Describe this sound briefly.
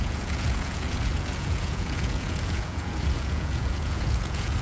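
Rain falling on a wet city street: a steady hiss over a deep, uneven low rumble.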